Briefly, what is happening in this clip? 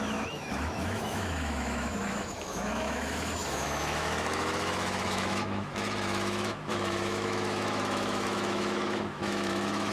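Off-road truck's diesel engine working hard under throttle. Its pitch rises and falls and holds steady at several levels, with a few abrupt breaks.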